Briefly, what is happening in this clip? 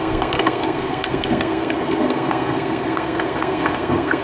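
Metal spatula stirring colour powder into liquid soft-bait plastic in a glass measuring cup, clicking and scraping irregularly against the glass.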